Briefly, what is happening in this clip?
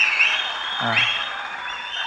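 Audience applauding and cheering, with a few high rising whistles.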